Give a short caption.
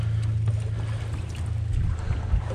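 Canoe moving through fast river water: water rushing and splashing against the hull.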